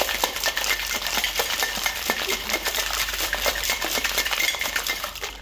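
Ice cubes rattling hard inside a stainless-steel cocktail shaker being shaken vigorously, a fast continuous clatter that stops just before the end.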